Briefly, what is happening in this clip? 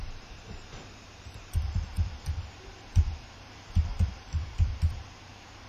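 Computer keyboard typing in short bursts with pauses between them, the keystrokes coming through as dull low thuds.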